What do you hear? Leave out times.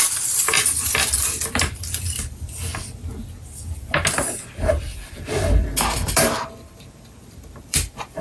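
Hands unwrapping a coiled braided USB-C charging cable and handling it on a wooden table: light rustling of the wrapping, with small clicks and taps.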